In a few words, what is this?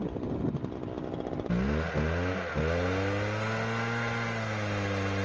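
chainsaw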